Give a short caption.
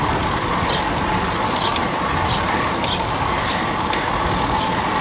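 Steady rushing noise of road bikes climbing a steep hill: tyres on asphalt and moving air on the microphone. A few short high chirps and light clicks come through it.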